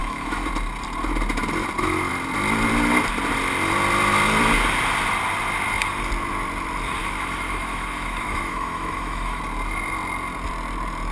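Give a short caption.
Kawasaki KX500 two-stroke single-cylinder dirt bike engine running under way, its pitch rising and falling as the throttle is worked on the trail. Wind rumble on the helmet-mounted microphone throughout.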